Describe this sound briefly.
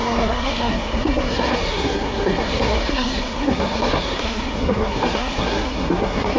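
PKP Intercity locomotive-hauled express passenger train passing close at speed.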